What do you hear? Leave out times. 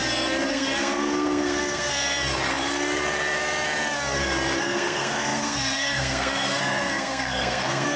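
Aeolus 50 nitro RC helicopter's two-stroke glow engine and rotor, flying in aerobatics, its pitch held briefly.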